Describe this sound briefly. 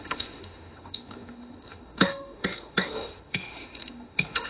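Chewing of a mouthful of salad.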